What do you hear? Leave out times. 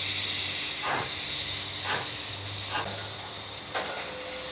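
DSB class F 0-6-0 steam tank locomotive 654 working slowly.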